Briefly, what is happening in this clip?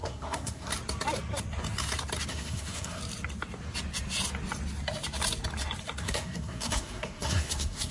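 Knife blade shaving and scraping a bamboo tube being carved into a T'rưng pipe: irregular short scrapes and clicks.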